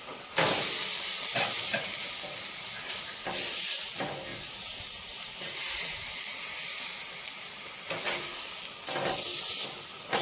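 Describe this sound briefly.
Meat sizzling on a grill grate, with metal tongs clicking and scraping on the grate as the pieces are lifted off.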